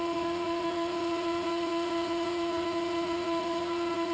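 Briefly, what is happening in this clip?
The Sky Surfer RC plane's electric motor and propeller whine steadily at one high pitch over a rush of air, heard from a camera on the plane itself.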